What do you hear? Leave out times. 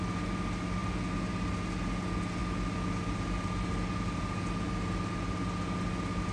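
Tractor engine running steadily while driving, heard from inside the cab.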